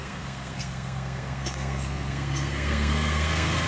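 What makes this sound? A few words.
vehicle engine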